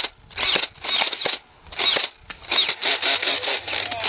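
Spring-powered Nerf foam-dart blaster fired over and over, sharp pops about every two-thirds of a second at first, then coming faster and running together in the second half.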